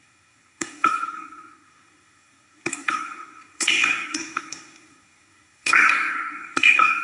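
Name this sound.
pings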